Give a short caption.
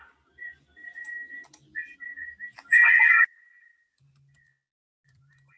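A person whistling a string of short notes.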